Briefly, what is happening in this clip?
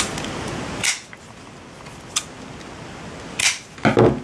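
Scattered small clicks, taps and rustling of hands working jute twine and glue.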